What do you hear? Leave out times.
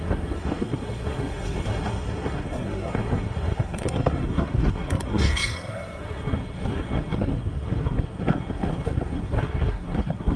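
Wind buffeting the microphone on a moving Honda automatic scooter, over a steady low rumble of engine and tyres on the road.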